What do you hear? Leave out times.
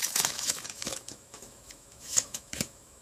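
Foil booster pack wrapper crinkling and trading cards being handled.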